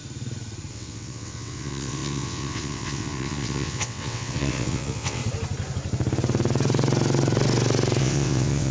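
An engine running steadily with a fast, even pulsing, growing louder over the second half. Two sharp clicks come through about four and five seconds in.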